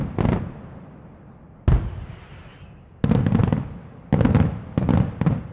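Aerial firework shells bursting in a display: a rapid cluster of sharp bangs at the start, a single bang about one and a half seconds in, then three more quick clusters of bangs in the second half. Each bang fades out over a second or so.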